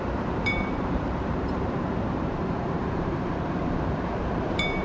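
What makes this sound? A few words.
bell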